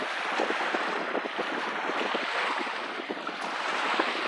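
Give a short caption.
Small waves washing onto a sandy lake shore.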